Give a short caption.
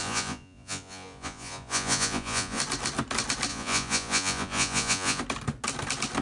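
Hermes 3000 manual typewriter being typed on at a quick, even pace.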